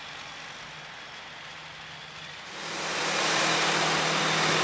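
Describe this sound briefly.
Diesel dump truck running, the one fitted with a Tireboss tire-pressure system.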